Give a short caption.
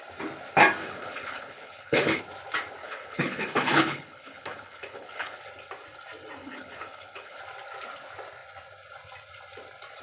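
Metal ladle clanking and scraping against an aluminium cooking pot while chicken curry is stirred, with metal pot tongs gripping the rim.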